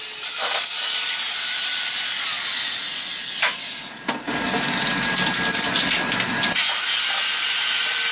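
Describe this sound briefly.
Angle grinder running, its disc grinding down the TIG-welded aluminium in the slots of a motorcycle clutch basket, with a steady motor whine.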